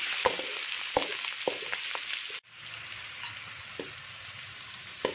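Minced meat sizzling in hot oil in a metal wok, with the spatula scraping and knocking against the pan as it is stirred several times. About halfway through, the sizzling drops suddenly to a quieter, steady hiss.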